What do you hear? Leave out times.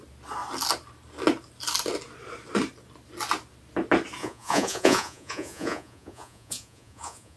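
Someone biting into and chewing a crisp pita chip topped with hummus.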